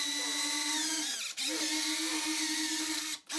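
Electric retractable landing gear of an FMS 70mm EDF F-16 model cycling up and down. The retract motors run with a steady high whine in stretches of about two seconds, breaking off briefly twice as each leg reaches the end of its travel and reverses.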